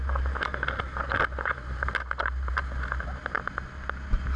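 Dive boat's engine running steadily underway as a low drone, with many short, irregular knocks and clicks over it.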